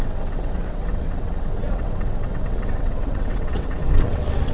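Car engine idling with a steady low rumble, heard from inside the cabin, with faint voices from people in the street and a brief louder low bump about four seconds in.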